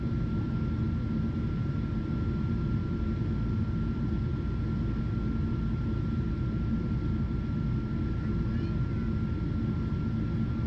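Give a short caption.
Steady cabin noise inside a Boeing 777-200ER beside the wing during descent: a low rumble of its Rolls-Royce Trent 892 engines and airflow, with a thin steady high whine over it, unchanging throughout.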